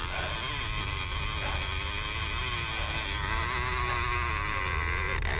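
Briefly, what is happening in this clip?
Shimano Talica 12 II lever-drag reel's drag giving a steady buzzing hiss with a wavering hum, as a hooked common skate pulls line off against it.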